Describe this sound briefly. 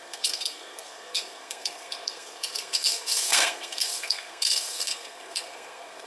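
Irregular light clicks and clinks from stitching metal handle rings onto a handbag.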